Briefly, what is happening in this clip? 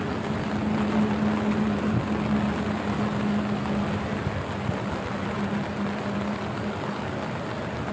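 Steady rushing-water noise from rain and flooding, with a faint low hum underneath.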